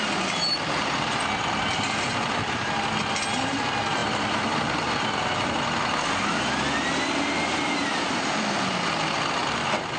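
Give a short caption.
WhiteGMC Xpeditor WX-42 cabover's Cummins diesel engine running under load and revving up and down several times while the truck works its Amrep roll-off hoist and container.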